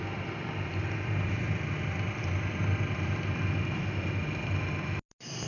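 Terumo apheresis machine running during plasmapheresis: a steady, low hum with faint whining tones above it. It cuts off briefly about five seconds in.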